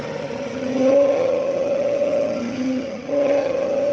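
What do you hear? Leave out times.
Engine of a small short-wheelbase 4x4 revving under load as it drives through mud, its pitch rising and falling with the throttle.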